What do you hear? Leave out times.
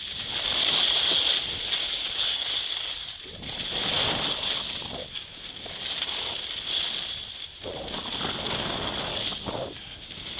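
Skis scraping across groomed snow through linked turns, with wind rushing over the microphone.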